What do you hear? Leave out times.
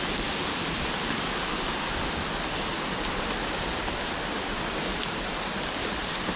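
Steady rushing of a flowing river, with a few faint ticks over it.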